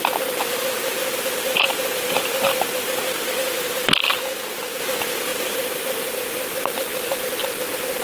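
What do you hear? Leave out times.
Underwater fishing-camera rig on the line: a steady low hum with scattered clicks and knocks against the camera housing.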